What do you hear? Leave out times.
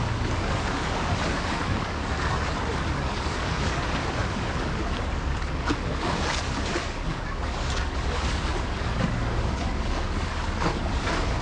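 Seaside ambience: a steady wash of waves and wind, with wind buffeting the microphone and a low rumble underneath.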